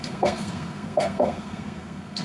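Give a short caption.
Dry-erase marker writing on a whiteboard. A few faint taps and strokes come first.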